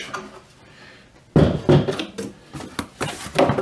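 Corrugated cardboard mailer pressed down into a plastic box-folding fixture and its sides folded up: a loud knock about one and a half seconds in, then a run of sharp taps and cardboard creasing sounds.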